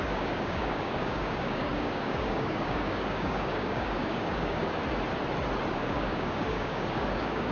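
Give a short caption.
Steady, loud rushing roar of a tall waterfall in full spate, its water flowing very hard.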